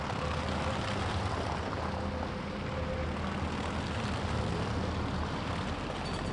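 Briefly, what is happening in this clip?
Tatra T3-type tram rolling past through the junction.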